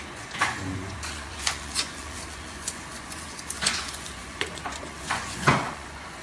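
Small plastic toy parts being handled: scattered light clicks and taps as a little figure is fitted into a plastic capsule, with one louder knock about five seconds in, over a faint low hum.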